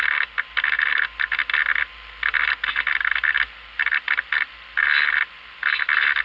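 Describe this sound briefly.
Onboard radio-control servo motors on a Marblehead RC yacht whirring in short, irregular bursts as the steering and sail trim are adjusted.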